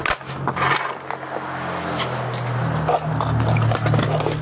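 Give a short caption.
Skateboard rolling on sidewalk concrete, the wheels rattling with many small clicks and knocks.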